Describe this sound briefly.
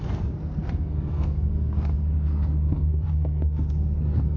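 Wind buffeting the microphone as a steady low rumble.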